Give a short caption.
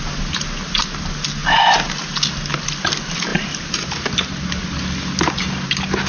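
Scattered small clicks and crackles of hands working small fish on a leaf, with rustling of a plastic bag and dry ground litter, over a low steady rumble.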